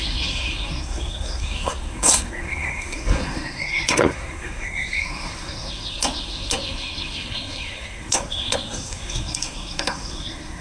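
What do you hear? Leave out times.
Small birds chirping and singing with fast trills.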